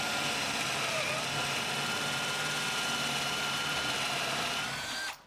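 Handheld power drill boring a 35 mm hinge-cup hole into OSB, its motor running with a steady whine that dips briefly in pitch about a second in as the bit bites. The drill stops about five seconds in, followed by a short knock.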